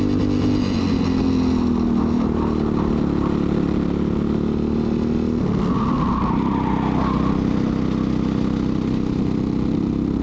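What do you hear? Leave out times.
Briggs & Stratton LO206 single-cylinder four-stroke kart engine at racing speed. Its revs climb steadily.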